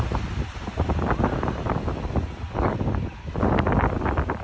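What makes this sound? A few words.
microphone noise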